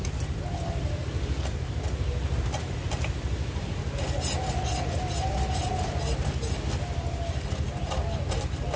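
Bata fish being scaled against the fixed curved blade of a boti: a series of quick, sharp scrapes and clicks as the scales are stripped off, coming thicker from about three and a half seconds in.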